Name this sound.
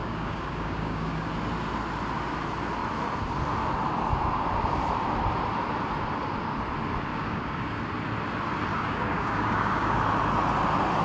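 jet engine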